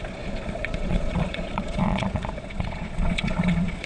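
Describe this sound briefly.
Water heard through a camera held underwater: a muffled wash with scattered sharp clicks and a few louder low thumps, over a steady hum.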